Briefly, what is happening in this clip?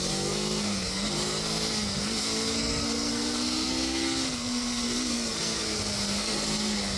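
Motorcycle engine heard from the rider's own bike, revving up and falling back again and again as the throttle is worked through a cone slalom.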